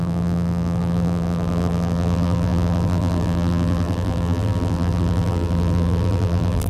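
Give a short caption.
Vibratory plate compactor running steadily at work, its engine and vibrating plate making a loud, even drone as it compacts a gravel surface.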